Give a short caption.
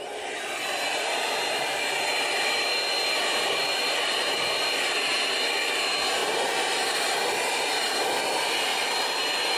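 Small handheld vacuum cleaner switched on.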